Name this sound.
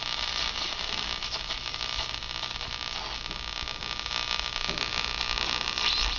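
radio static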